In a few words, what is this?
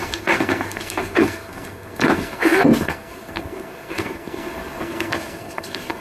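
handling noise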